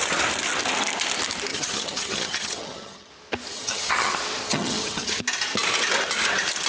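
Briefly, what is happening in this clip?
Clattering and crackling at a food vending machine's plastic pickup flap as a plastic-wrapped pastry is pulled out.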